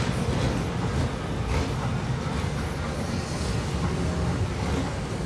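Ferrari 488 GTB's twin-turbo V8 running at low revs as the car creeps forward and rolls past, a steady low rumble with no revving.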